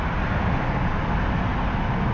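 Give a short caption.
Steady road and engine noise of a car being driven, heard from inside the cabin: an even rush with no distinct events.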